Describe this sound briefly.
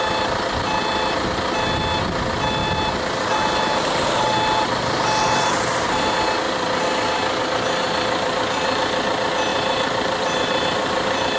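A motor vehicle's engine running.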